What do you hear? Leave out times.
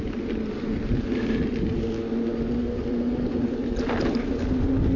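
Steady rumbling noise of a moving vehicle with wind on the microphone.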